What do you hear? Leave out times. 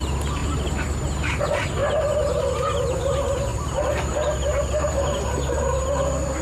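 Domestic fowl calling.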